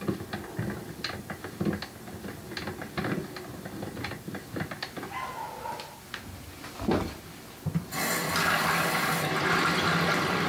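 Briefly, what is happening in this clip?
Light clicking and rattling of a film developing tank's agitator rod, twisted by hand to agitate the film in the developer.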